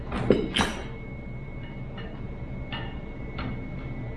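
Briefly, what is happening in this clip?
Clanks and knocks of a diamond-plate aluminium step box being handled and fitted back onto a semi truck.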